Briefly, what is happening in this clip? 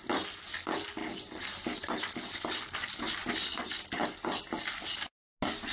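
Spatula stirring and scraping lentils, peppercorns, mustard seeds, dried red chillies and curry leaves as they dry-roast without oil in a metal kadai: a quick rattle of scrapes and clicks over a steady hiss.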